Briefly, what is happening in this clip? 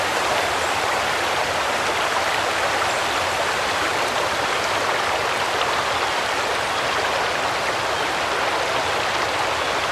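Floodwater rushing along a waterlogged street, a steady wash of water noise.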